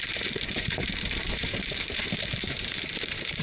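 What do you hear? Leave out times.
Underwater reef ambience through a camera housing: the steady, dense crackle of snapping shrimp, with a few sharper knocks now and then.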